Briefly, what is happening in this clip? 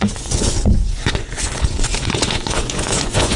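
Hard blocks of Z Athletic gym chalk, dyed and coated in holi powder, crunching and crumbling as hands squeeze them, with a dense, continuous run of small crackles and crumbs falling.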